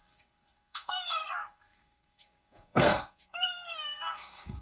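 Tabby kitten mewing twice, high calls that fall in pitch, about a second in and again near four seconds, the second longer: a kitten begging for food it expects. A short clatter about three seconds in is the loudest sound.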